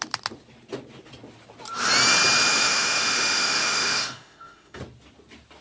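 A quick run of clicks, then a small electric motor whirs up with a rising whine, runs steadily for a little over two seconds and cuts off.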